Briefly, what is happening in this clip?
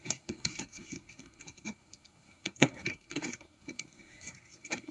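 Fingers and nails tapping, scratching and picking at a cardboard figure box as it is opened: scattered faint clicks and scrapes.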